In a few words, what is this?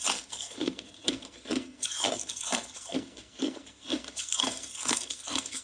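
ice chewing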